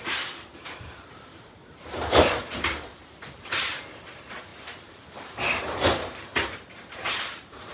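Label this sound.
karate kicks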